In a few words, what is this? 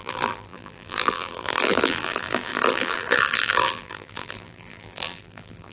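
plastic container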